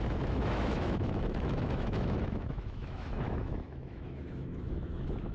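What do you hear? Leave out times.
Wind and slipstream rushing over the microphone of a static-line paratrooper falling away from a C-47.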